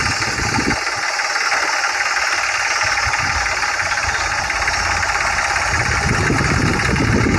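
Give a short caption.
Farm tractor engine running as it pulls a plough through a field.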